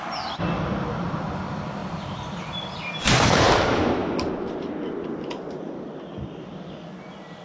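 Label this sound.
shotgun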